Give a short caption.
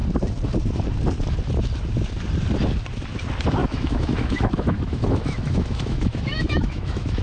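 Wind buffeting the microphone of a camera riding on a galloping pony, over the pony's rapid hoofbeats on grass turf.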